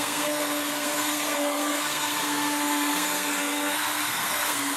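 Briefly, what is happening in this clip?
800 W spindle of a CNC-STEP 3040 CNC router, switching on suddenly and running steadily with a high whine while it mills concentric circular grooves into an end-grain hardwood board, with the hiss of the bit cutting wood.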